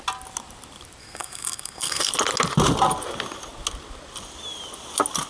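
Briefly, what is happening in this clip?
Handling clatter as a lipless crankbait and its treble hooks are worked out of a catfish's mouth.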